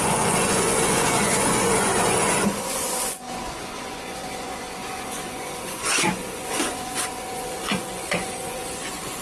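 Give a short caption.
Press brake running: a steady motor hum with a few held tones.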